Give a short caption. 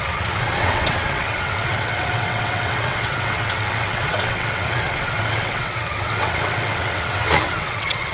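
Compact utility tractor's diesel engine running steadily under load while it works brush, with a higher whine that rises and falls as the machine works.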